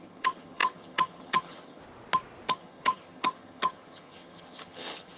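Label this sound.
hatchet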